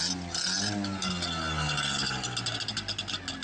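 A Power Ski's engine being revved once while it sits in the water. It starts with a sharp burst, climbs in pitch for about a second, then slowly falls back to a fast, even, pulsing idle over the next couple of seconds.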